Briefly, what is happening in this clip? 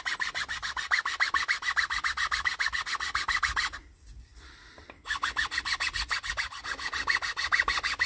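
Round chainsaw file rasping back and forth in a shallow saw-cut groove around a wooden hiking stick, in two runs of rapid, even strokes with a pause before each. The file is widening the saw cut into a trench for a carved hand-grip ring.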